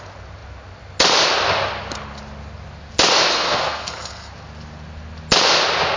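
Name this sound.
pistol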